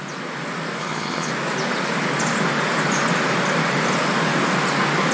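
Steady rushing of running water, fading in and growing louder over the first couple of seconds, with short faint high chirps scattered through it.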